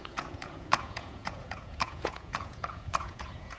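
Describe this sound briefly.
A thoroughbred colt's hooves clip-clopping on asphalt at a walk.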